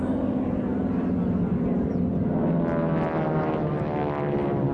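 Propeller aircraft of a formation team, North American AT-6D Texans with their radial engines and an Extra 300, droning overhead as they pull up into a vertical climb. A second, higher engine note joins the steady drone about two and a half seconds in.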